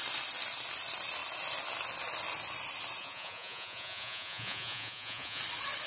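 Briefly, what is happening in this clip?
Fresh ivy gourd (telakucha) leaves and potato sticks sizzling in hot oil in an aluminium kadai, stirred with a metal spatula.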